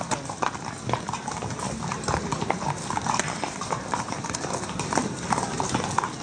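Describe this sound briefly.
Racehorses' hooves clip-clopping at a walk on a paved path, many steps one after another, with people talking in the background.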